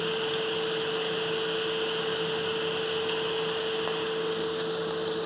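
Steady machine hum with a constant mid-pitched tone under a soft hiss, and a single light tick a little past three and a half seconds in.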